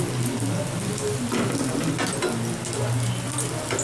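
Oil sizzling and crackling in a kadai as battered jackfruit-and-potato chops deep-fry, with a couple of sharper clicks about halfway through.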